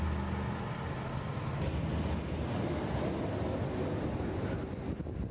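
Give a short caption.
Street traffic noise: a steady low rumble of vehicles on a city street.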